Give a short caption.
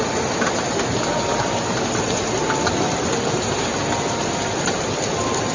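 Steady rushing noise of fast-flowing floodwater.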